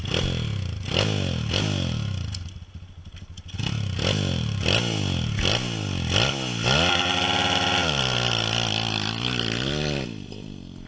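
Demon X 140 pit bike's four-stroke engine being blipped in quick repeated revs, then held at high revs for about three seconds with the pitch wavering, before dropping back near the end: the rider building revs for a race start.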